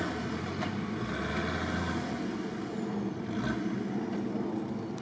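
UAZ off-roader's engine labouring as it climbs a loose sand hill, heard from a distance, driving on only three wheels because the right rear wheel is not working. The engine's low note eases about two seconds in.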